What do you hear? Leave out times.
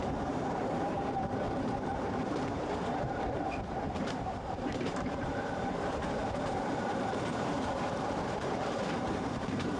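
Open carriage of a 50 cm narrow-gauge mountain railway running: a steady rumble and clatter of wheels on the track with a few sharp clicks along the way.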